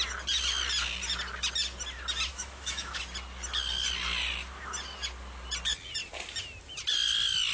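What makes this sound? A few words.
tern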